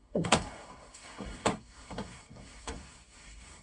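Several short, faint rubbing and scraping sounds, the strongest about half a second in, with fainter ones following about every half second to second.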